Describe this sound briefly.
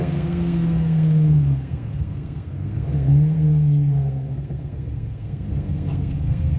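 Simca 1100's four-cylinder engine running under load, heard from inside the cabin.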